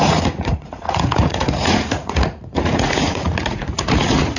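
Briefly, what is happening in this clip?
Brown kraft paper mailing bag being torn open and crinkled by hand.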